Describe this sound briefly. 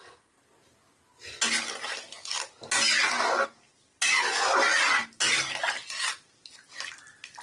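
Water being poured into a metal curry pot and a spoon stirring and knocking against the pot, in several short bursts with quiet gaps between them.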